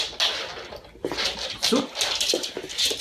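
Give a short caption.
Bed bug detection dog sniffing hard in rapid bursts while searching, in three spells with short pauses between.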